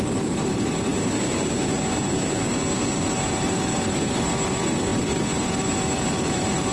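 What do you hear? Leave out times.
Motor and propeller of a small radio-controlled airplane in flight, heard from a camera mounted on the plane, with a heavy rush of wind over the microphone. The motor's tone shifts with the throttle.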